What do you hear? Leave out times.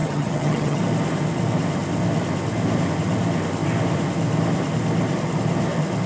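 Siruba industrial overlock sewing machine with a roller puller running steadily at speed while stitching piping cord: a continuous, even mechanical whir.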